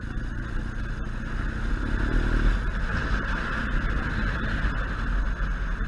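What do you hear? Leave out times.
BMW R1200 GS Adventure boxer-twin engine running as the motorcycle is ridden off-road over rough grassland, its pitch rising and falling with the throttle.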